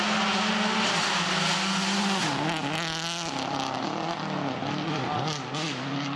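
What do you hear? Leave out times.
Subaru Impreza World Rally Car's turbocharged flat-four engine at full throttle as the car approaches and passes. The engine note holds steady.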